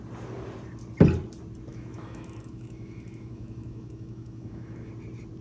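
Handling of a glass liquor bottle and its screw cap: one sharp knock about half a second in, then faint small handling sounds over a steady low hum.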